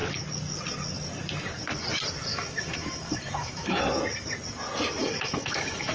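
A steady, pulsing high trill of insects chirping, with scattered sharp clicks and wet smacks from bare hands tearing apart cooked meat and from eating. The clicks are the loudest sounds, with a brief burst of handling noise about four seconds in.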